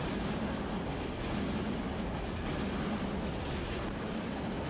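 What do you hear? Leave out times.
Trains passing through a railway halt.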